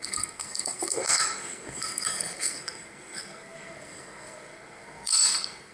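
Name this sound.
coin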